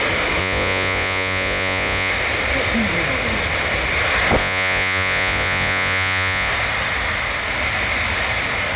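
Loud, steady jet noise from a C-17 Globemaster III's four Pratt & Whitney F117 turbofan engines running at high power in reverse thrust after landing. The noise eases slightly near the end.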